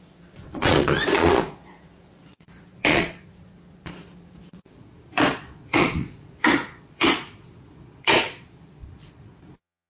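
An interior door's lever handle turned and the latch and door worked about half a second in, followed by a single click. Then five sharp clicks a little over half a second apart as rocker light switches on a multi-gang wall plate are flipped.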